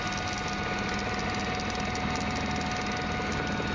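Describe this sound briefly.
Helicopter engine and rotor noise heard inside the cabin as it takes off and climbs away: a loud steady drone with a constant whine of several high tones.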